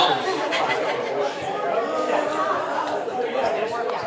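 Many people talking at once in a large room: overlapping chatter with no single voice standing out.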